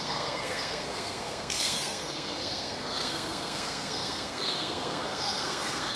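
Small birds chirping over and over, with a short rushing hiss about one and a half seconds in and a louder one near the end.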